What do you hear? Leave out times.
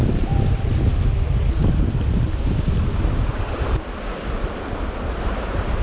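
Wind buffeting the microphone over the steady rush of a fast, shallow river.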